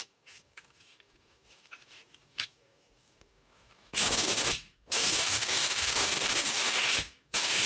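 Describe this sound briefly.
Compressed-air blow gun blasting dust out of a clogged tractor air filter element.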